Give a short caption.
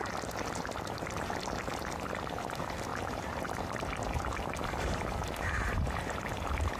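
Fish curry simmering in an earthen clay pot over a wood fire: a dense, steady crackle of small bubbles popping.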